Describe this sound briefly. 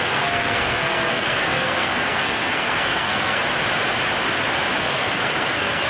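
Heavy rain falling steadily on corrugated and tiled roofs and pouring off the eaves, an even, unbroken hiss.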